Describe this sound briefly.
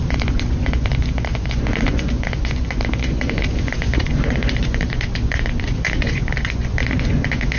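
Long fingernails scratching and tapping over a small smooth stone close to the microphone, a dense run of fine scratches and clicks.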